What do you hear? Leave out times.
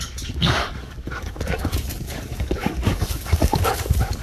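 A horse's hooves thudding irregularly on the dirt of a round pen as it moves fast around the rail, with the horse breathing hard close to the microphone.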